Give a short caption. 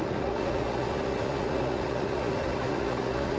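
Steady, loud rumble and rush of an F/A-18 Hornet heard from inside the cockpit in flight, engine and airflow noise with a steady mid-pitched hum.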